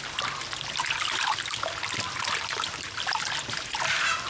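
Water sloshing and splashing in a stainless steel bowl as hands rub and wash peeled green papaya, with many small irregular splashes and drips.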